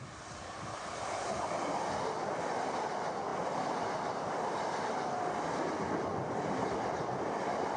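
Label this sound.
electric train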